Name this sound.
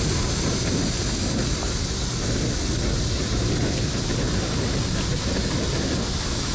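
wind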